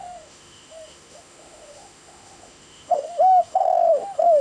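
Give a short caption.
Spotted dove (tekukur, 'leopard/blorok' form) cooing.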